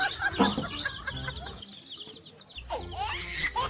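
A crowd of chicks cheeping, many short high peeps overlapping. Louder rising peeps come in near the end.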